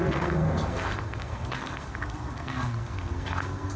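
Footsteps crunching on a gravel path, with faint irregular crunches over a low rumble of wind or handling on the microphone.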